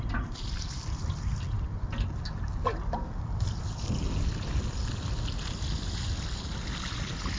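Water trickling from a watering can's spout onto a small gasoline fire burning on grass, the splashing stronger from a little before halfway, over a steady low rumble.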